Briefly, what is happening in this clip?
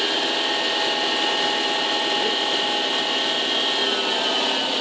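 Enco 6x48 belt and 12-inch disc sander running steadily, its 1 hp, 110 V motor humming with the whir of belt and disc.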